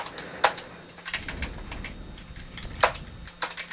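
A few faint computer keyboard keystrokes, scattered singly over near silence: two about half a second apart at the start, and two more about three seconds in.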